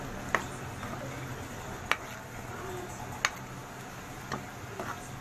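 Spatula knocking and scraping against a pan while stirring a thick, grainy mango and reduced-milk mixture: sharp clicks about every second and a half, over a faint steady hum.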